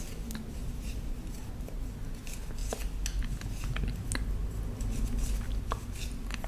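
Wooden knitting needles making faint, scattered small clicks and light rubbing as knit stitches are worked.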